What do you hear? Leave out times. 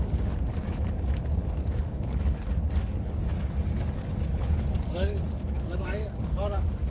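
Steady low rumble of a vehicle driving along a road.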